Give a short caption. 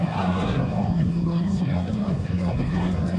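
Several people talking close by, over a steady low engine drone that holds one pitch.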